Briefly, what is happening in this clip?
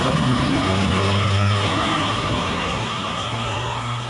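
Northern Class 331 electric multiple unit accelerating away from the platform.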